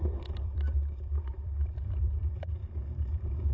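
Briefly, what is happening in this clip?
Steady heavy rumble of wind and trail vibration on a handlebar-mounted camera as a mountain bike rides fast over a dirt trail, with the bike and mount rattling.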